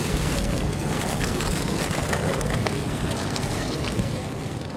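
Dry autumn leaves rustling and crackling as hands move through them, a dense run of small crackles that fades away near the end.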